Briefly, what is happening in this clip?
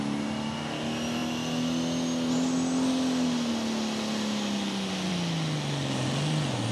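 Super pro farm pulling tractor's diesel engine running hard at full throttle under load.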